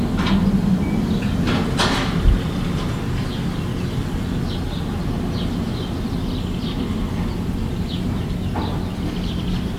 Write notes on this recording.
Dachdecker decken eine Garage mit Blechprofilen, Vögel zwitschern. Roofers cover a garage with heet metal profiles, birds chirping.